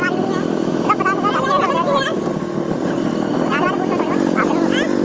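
Hero motorcycle's small single-cylinder engine running steadily while riding along a dirt lane, with a person's voice breaking in several times.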